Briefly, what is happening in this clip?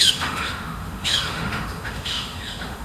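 Birds squawking.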